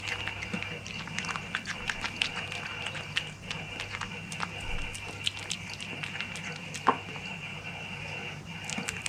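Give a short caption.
Kitten chewing and licking a piece of melon: faint, quick wet clicks and smacks, over and over.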